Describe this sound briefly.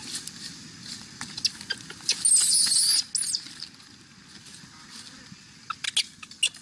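Macaques calling: scattered short squeaks and clicks over a steady low rumble.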